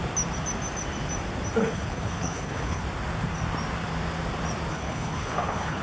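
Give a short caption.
Steady low outdoor background rumble.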